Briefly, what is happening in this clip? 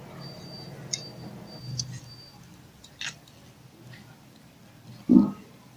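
Pomegranate rind cracking and tearing as gloved hands pull the scored fruit apart. Scattered crisp crackles and snaps come as the segments split open and the arils loosen.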